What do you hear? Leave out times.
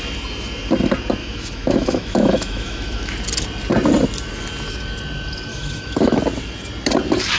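Potatoes being cut with a small knife and the chunks dropped onto a steel plate: a scatter of sharp knocks, several in quick clusters.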